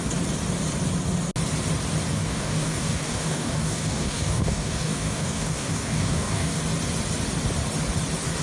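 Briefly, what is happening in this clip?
Steady rushing din of granular fertilizer pouring from a shiploader spout into a ship's cargo hold, over a constant low machinery hum, with a few short knocks.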